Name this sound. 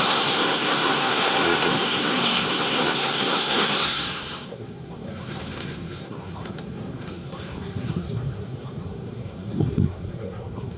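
chainsaw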